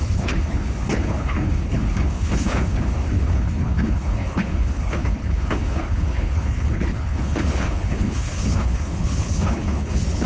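Train running on rails: a steady low rumble with many irregular sharp clicks and knocks from the wheels on the track, and several spells of steam hissing from a steam locomotive.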